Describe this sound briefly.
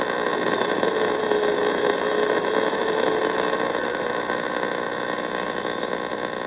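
Marc Pathfinder NR-52F1 multiband receiver tuned to long wave, its speaker giving steady static and buzzing interference, with faint whistles sliding up and down as the tuning knob is turned. The weak 257 kHz beacon being searched for does not come through.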